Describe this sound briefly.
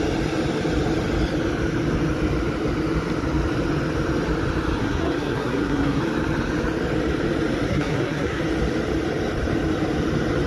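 CPTM Série 2100 electric multiple unit standing powered up at the platform, its onboard equipment giving a steady, even hum.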